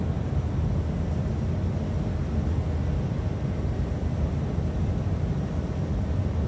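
Steady low rumbling noise with no distinct events, such as wind on the microphone.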